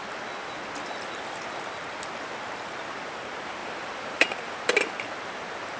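Two sharp metal clinks about half a second apart, a little over four seconds in, as the small brewing pot of a Turkish double teapot is set back down on its kettle. A steady hiss runs underneath.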